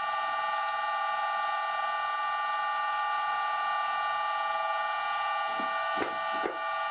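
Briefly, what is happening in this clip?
Vintage Karger lathe headstock running at a steady speed, the rebuilt spindle turning in its scraped bronze bearings: a steady whine made of several even tones.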